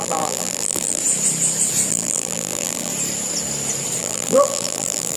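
Steady high-pitched insect drone at a tropical riverside, with a quick run of high chirps about half a second in. Brief snatches of distant voices come near the start and, loudest, about four and a half seconds in.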